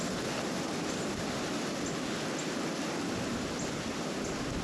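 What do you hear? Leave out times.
Steady blizzard wind, an even rushing noise with a low rumble, with a few faint light ticks scattered through it.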